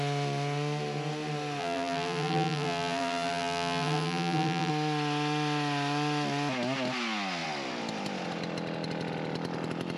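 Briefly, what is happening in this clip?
Large two-stroke chainsaw crosscutting a spruce log.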